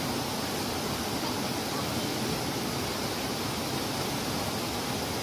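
Steady rushing of a river flowing over rocks, with faint voices underneath.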